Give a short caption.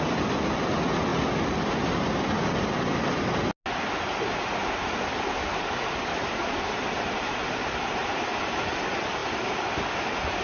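Mountain waterfall cascading over granite into a rock pool: a steady, continuous rush of falling water.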